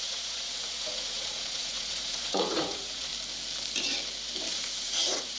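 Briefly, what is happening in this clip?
Chopped vegetables (carrot, green beans, onion) sizzling in hot oil in a kadai.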